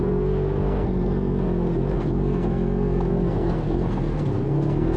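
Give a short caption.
UTV engine running while driving, its pitch drifting up and down a little with the throttle.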